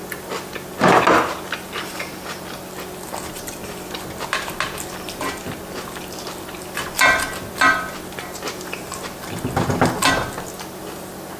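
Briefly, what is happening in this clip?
Close-up chewing and mouth sounds of eating, broken by a few sharp scrapes and clicks of a wooden fork and knife cutting into food in an enamelled pan.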